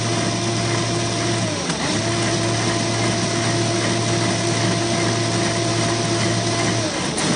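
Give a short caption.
Lego Technic motor driving a model twin-cam engine through a plastic eight-speed gearbox to a wheel: a whir of motor whine and gear clatter.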